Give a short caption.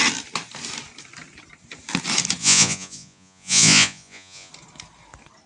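Packing tape being torn off a cardboard shipping box: a long run of irregular ripping and scraping with cardboard rustling.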